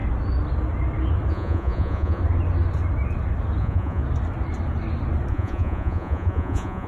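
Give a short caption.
Outdoor background: a steady low rumble with a few faint, short bird calls scattered through it.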